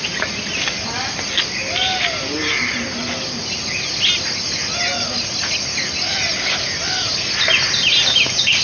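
Rural outdoor ambience: a steady high insect drone, with birds calling now and then and a quick run of short falling chirps near the end.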